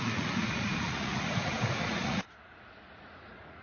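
Diesel multiple unit's underfloor engine throbbing as the train pulls away from the platform, with wheel and rail noise; about two and a half seconds in it cuts off abruptly to faint outdoor background.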